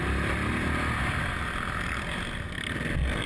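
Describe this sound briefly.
Enduro dirt bike engine running as it is ridden over a rough gravel track, swelling and easing with the throttle, under a steady rush of wind noise.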